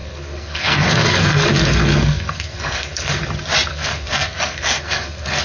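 A soaked foam sponge squeezed by hand in sudsy water: after a quiet start, a loud gush of water pours out of it for about a second and a half, followed by a run of short wet squelches about two a second as it is squeezed again and again.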